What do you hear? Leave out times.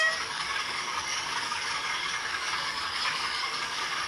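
OO gauge model train running along the track: a steady rattle and whir of wheels and motor.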